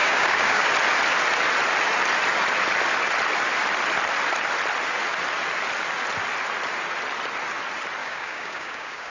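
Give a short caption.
Large audience applauding steadily after a speech.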